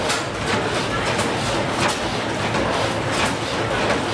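Antique hot-tube-ignition gas engine running, with sharp knocks and clicks about twice a second over a steady mechanical din.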